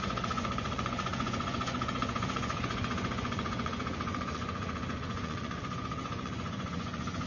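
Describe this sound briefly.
Mini tractor and the engine-driven grass chopper it tows running steadily while the chopper cuts tall grass and blows it into a mesh cage trailer. A steady high whine sits over the continuous engine noise throughout.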